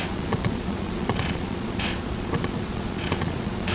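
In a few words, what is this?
computer mouse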